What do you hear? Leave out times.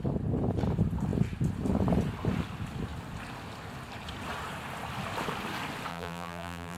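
Storm wind buffeting the microphone in gusts over the wash of floodwater lapping against the street.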